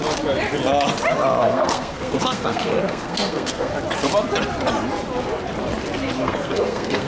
Osaka, Osakajo, Osaka Castle - west entrance
a swarm of tourists walking in both directions. just entering but seems like a busy place, visited frequently, jiggling with people. recording reverberate by a gate passage nearby.